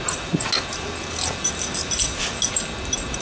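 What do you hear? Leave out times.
Small dog running about in snow.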